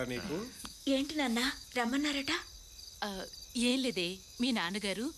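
Crickets chirring steadily in the background, a continuous high note under spoken dialogue, the voices being the loudest sound.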